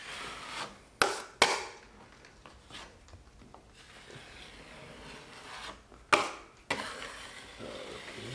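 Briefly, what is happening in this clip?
Drywall taping knife scraping joint compound along a corner bead, smoothing and wiping the mud, with several sharp taps and clicks of the knife's blade.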